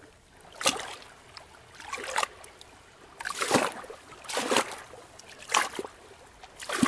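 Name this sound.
lapping water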